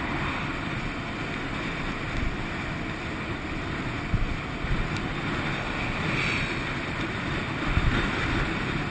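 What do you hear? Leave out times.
Steady wind rush on a helmet-mounted camera while riding a 2011 Honda VFR800 VTEC motorcycle, its V4 engine and road noise underneath, with a few brief louder swells.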